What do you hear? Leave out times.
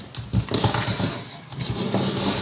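A sheet of origami paper being folded in half and creased by hand: paper rustling and fingers sliding and pressing on it.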